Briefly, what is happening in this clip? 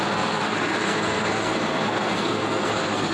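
Sikorsky HH-3F Pelican helicopter running on the ground with its twin turbine engines and main rotor turning. It makes a steady loud rush with a low hum and a thin high turbine whine over it.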